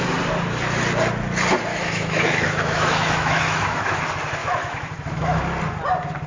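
Motor scooter's small engine running steadily as it is ridden slowly, with voices in the background.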